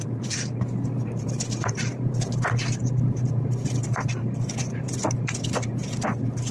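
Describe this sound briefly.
Large kitchen knife cutting the rind off a pineapple on a plastic cutting board: a long irregular run of sharp taps as the blade strikes the board, mixed with short rasping slices through the skin. A steady low hum runs underneath.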